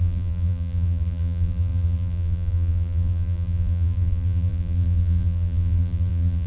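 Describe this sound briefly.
A steady low rumble throughout.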